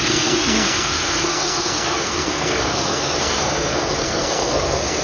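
Jet of water from a garden hose spray nozzle blasting into a plastic bucket of dishwashing-soap water, churning up suds. A loud, steady spray.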